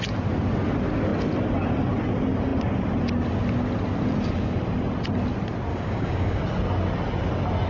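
Steady low rumble of city street traffic with distant murmuring voices and a few short, sharp clicks.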